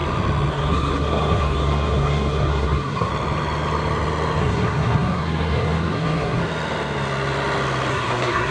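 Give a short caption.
Tractor engine running hard under load, its pitch wavering.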